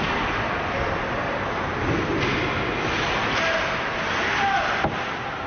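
Ice hockey game sound: a steady wash of skates scraping the ice and arena noise, with players' and spectators' voices, and one sharp crack about four and a half seconds in.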